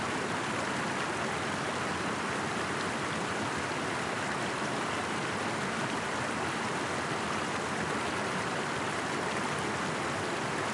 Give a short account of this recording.
small but powerful river. Tech Note : Sony PCM-D100 internal microphones, wide position.